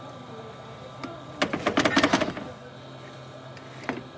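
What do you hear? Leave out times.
Manual lathe running with a twist drill boring into a spinning metal workpiece.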